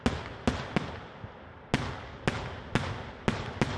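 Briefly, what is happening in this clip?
Daylight fireworks.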